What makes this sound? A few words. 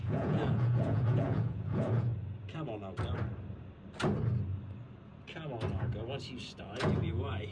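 engine starter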